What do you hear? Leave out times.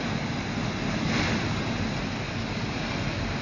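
Heavy storm surf breaking on the beach ahead of an approaching hurricane, a steady rushing noise, with wind rumbling on the microphone.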